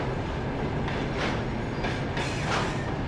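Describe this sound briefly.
Freight train hauled by a TEM2 diesel shunting locomotive rolling past with a steady low rumble, its wheels clicking over rail joints.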